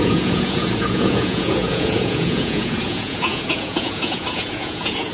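Char kway teow noodles sizzling in a very hot wok, a loud, steady hiss that flares up suddenly at the start. A metal spatula clicks against the wok a few times in the middle, with a sharper knock near the end.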